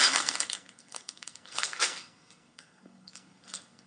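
Clear plastic bag crinkling as it is handled and opened. The crinkling is dense for about the first second, then breaks into scattered crackles that die away after about two seconds.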